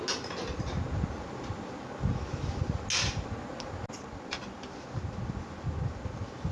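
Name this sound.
cutlery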